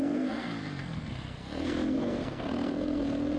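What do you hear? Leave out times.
Kawasaki dirt bike engine being ridden, revving up and easing off over and over.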